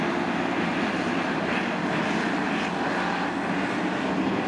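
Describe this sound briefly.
A full field of Sportsman stock cars racing together on a short oval, their engines running at high revs in a loud, steady drone whose pitch swells and dips as the pack sweeps around the track.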